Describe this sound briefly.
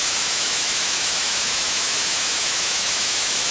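Steady, unchanging hiss of television static, the white noise of an untuned analogue TV showing snow.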